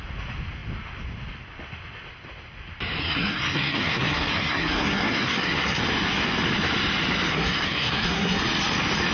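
Wind rumbling on the microphone, then an electric express train passing close by. About three seconds in, a loud, steady rush of wheels running on rail starts suddenly and cuts off abruptly near the end.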